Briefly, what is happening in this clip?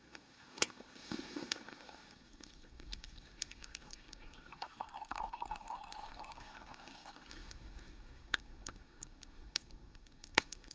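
Light metallic clinks and knocks as an aluminium stovetop moka pot is filled and screwed together.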